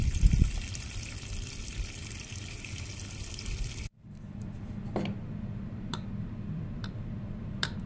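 Water dripping from the end of a homemade PVC drip-irrigation pipe into soil, over an even outdoor hiss. About four seconds in the sound cuts to a quieter steady low hum, with a few faint clicks from a PVC pipe being handled.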